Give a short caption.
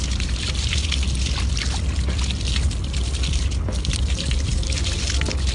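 Water running from a garden hose and splashing over a dog's coat and the wet paving during its bath, over a steady low rumble.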